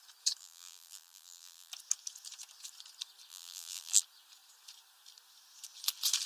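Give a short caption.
European starlings at a feeder: scattered sharp taps and scratches from beaks and feet on the feeder.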